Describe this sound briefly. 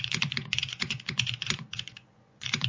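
Geonworks Frog Mini custom mechanical keyboard being typed on quickly and continuously: lubed DK Iced Latte switches in an aluminium plate under GMK Dualshot keycaps, giving a dense run of keystrokes.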